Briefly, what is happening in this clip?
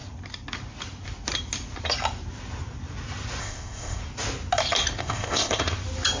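Small plastic clicks and rubbing from a JBL wireless microphone being handled, its battery sleeve taken off the body over the batteries and slid back on.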